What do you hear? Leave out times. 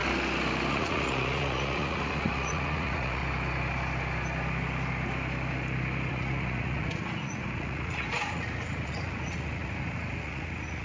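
Ford 4130 tractor's diesel engine running steadily.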